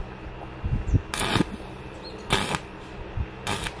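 Stick (arc) welding on stainless-steel rod: the electrode's arc crackling and sizzling, flaring louder about once a second, over a low steady hum.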